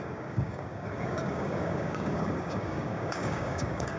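Badminton rackets striking the shuttlecock during a rally: a series of sharp, crisp hits spaced roughly a second apart, over the steady background noise of the hall.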